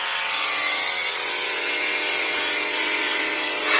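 Electric dog grooming clippers running with a steady buzzing hum.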